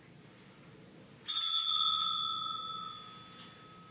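A small bell struck once, ringing with a bright, clear tone that fades away over about two and a half seconds. It is typical of an altar bell rung at communion during Mass.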